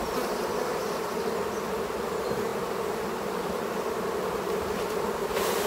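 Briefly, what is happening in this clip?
Steady buzzing hum of a honeybee colony around an open hive, many bees flying and crawling on the frames.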